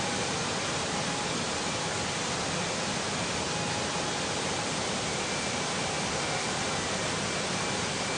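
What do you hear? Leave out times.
Steady hiss of a robotic car paint booth, with spray atomizers and booth air flow, as clearcoat is sprayed onto a car body. Faint thin whines run over the hiss.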